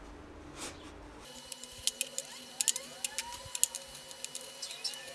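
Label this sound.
organ reeds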